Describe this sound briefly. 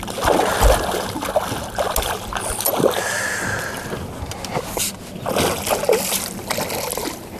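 Hooked lake trout splashing at the water's surface beside the boat in short, irregular bursts, with a few sharp clicks.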